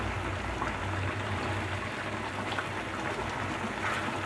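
Thick chicken roast gravy simmering and bubbling in a pan, stirred with a spatula that ticks against the pan now and then, over a low steady hum.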